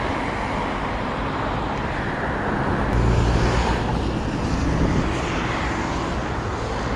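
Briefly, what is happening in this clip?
Steady road traffic: passing car and motor engines over a constant background rumble.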